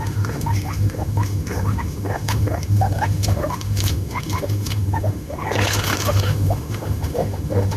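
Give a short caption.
Several spurfowl pecking seed from a jar and shuffling on gravel: irregular light ticks and scratchy rustles.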